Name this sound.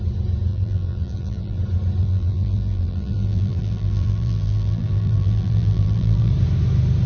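freight train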